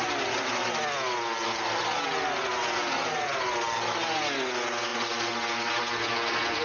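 MotoGP racing motorcycles at race speed, the four-cylinder engines of several bikes sounding over one another. Their notes keep sliding down in pitch.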